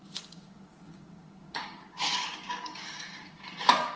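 Gloved hands handling a connecting rod cap and bearing at a 2JZ engine block's crankshaft: rubbing and rustling, a small click, then a sharp knock near the end as parts meet. A faint low hum runs underneath.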